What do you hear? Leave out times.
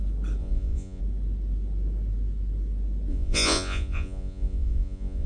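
Metal spoon clinking and scraping against a ceramic bowl and plate as food is scooped: a few sharp clinks.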